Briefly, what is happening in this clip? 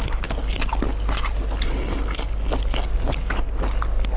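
A person biting and chewing a soft filled roll up close, with frequent small wet mouth clicks and crackles throughout. A steady low hum runs underneath.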